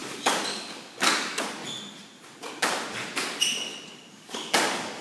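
Squash rally: sharp, echoing hits of the ball off rackets and the court walls, coming roughly once a second, with short squeaks of court shoes on the hardwood floor.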